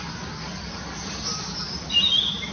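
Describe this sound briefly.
Orange-headed thrush singing.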